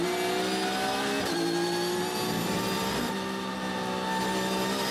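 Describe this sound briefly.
Porsche 911 GT3 Cup race car's naturally aspirated flat-six engine at full race load, heard from inside the cockpit. Its pitch climbs repeatedly through the gears, dropping sharply at each shift, and falls away under braking.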